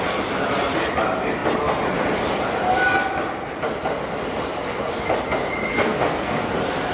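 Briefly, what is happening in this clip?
E231 series electric train rolling into a station platform, with wheels running over rail joints and points.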